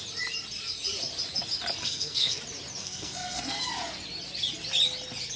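Many caged songbirds chirping and calling over one another, with a fast run of repeated high notes in the first half and a louder call about four and a half seconds in.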